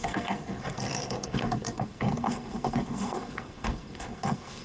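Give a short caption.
Hands fitting a floppy drive into an opened desktop Mac case: scattered clicks and knocks of plastic and sheet metal as a connector is pushed in and the drive is seated.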